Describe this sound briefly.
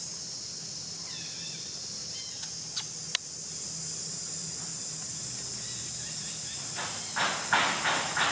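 Steady high-pitched insect drone, with scattered small clicks.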